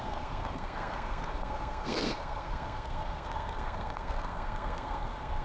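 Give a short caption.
Riding a bicycle on a wet road in the rain: a steady hiss of wet tyres and rain.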